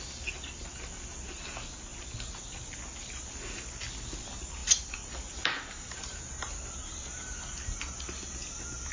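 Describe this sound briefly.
A steady, high insect drone in the background, with scattered sharp clicks and crackles of longan shells being cracked and handled while a baby macaque eats.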